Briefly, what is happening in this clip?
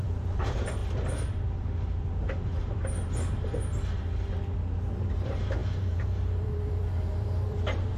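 Hitachi ZX210F-5G hydraulic excavator's diesel engine running steadily as heard from inside the operator's cab.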